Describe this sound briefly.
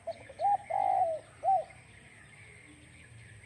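Spotted dove cooing.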